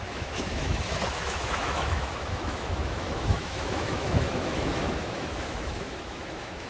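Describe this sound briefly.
Sea waves washing in against the shore, with wind buffeting the microphone.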